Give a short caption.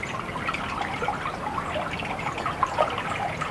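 Water trickling and dripping: a steady run of many small, irregular drips and splashes.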